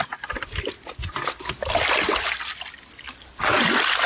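Wet splashing and squelching in shallow muddy water, coming in irregular bursts, with a louder stretch of splashing starting near the end.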